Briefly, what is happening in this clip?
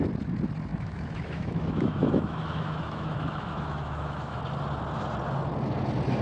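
Steady low rumble of motor traffic with an engine drone that shifts slowly in pitch.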